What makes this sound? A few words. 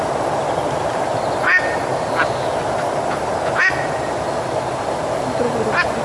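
duck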